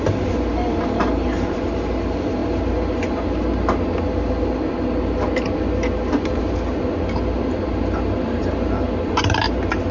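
A cat gives one short, loud cry about nine and a half seconds in, over a steady hum and a few faint clicks.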